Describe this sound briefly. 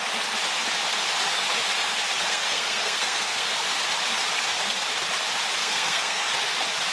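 Small forest stream running steadily over rocks beneath a bamboo footbridge, an even rushing and splashing of water.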